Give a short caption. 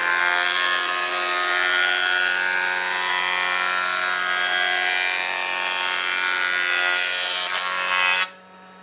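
Electric power tool working wood: the motor runs at a steady pitch under a rough cutting and rubbing noise.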